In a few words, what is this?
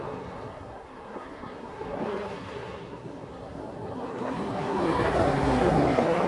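waves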